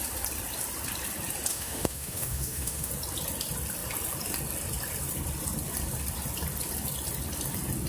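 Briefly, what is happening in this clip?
Heavy storm rain pouring steadily, with water splashing and running off, and now and then a sharper drip close by.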